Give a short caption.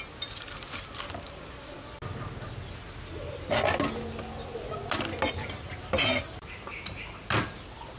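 Cleaver chopping through a raw fish head on a chopping block: about twenty sharp chops at an irregular pace, several coming in quick runs of two or three.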